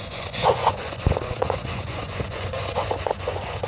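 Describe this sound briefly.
P-SB11 spirit box sweeping through radio stations.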